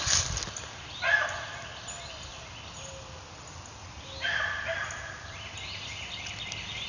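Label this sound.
beagle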